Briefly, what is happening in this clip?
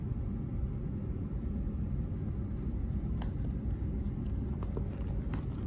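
Plastic shrink-wrap and cardboard of a trading-card blaster box being torn open and handled.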